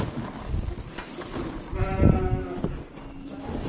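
A sheep bleating once, about two seconds in.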